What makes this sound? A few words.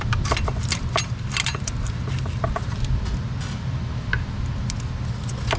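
electrical connector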